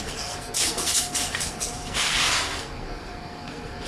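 Plastic bubble wrap rustling as it is handled: a few short crinkly bursts, then a longer rustle about two seconds in.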